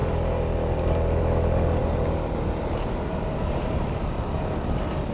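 Honda Forza 250 scooter's single-cylinder engine running steadily while riding; about two seconds in its engine note drops away, leaving wind and road noise.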